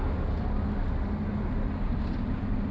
頭城鎮新建里, Yilan County - At the roadside
Fishing in the stream, Traffic Sound
Sony PCM D50+ Soundman OKM II
26 July 2014, ~18:00